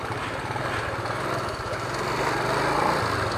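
Small motorcycle engine running steadily as the bike is ridden, with road and air noise around it.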